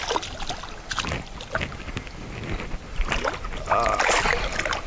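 Water splashing and sloshing in shallow water as a small hooked smallmouth bass thrashes at the surface and is landed by hand, with irregular splashes that are busiest near the end.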